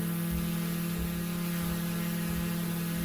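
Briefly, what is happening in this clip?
Multirotor camera drone's propellers and motors humming steadily at a fixed pitch, picked up close by the drone's own microphone, with low irregular pulses underneath.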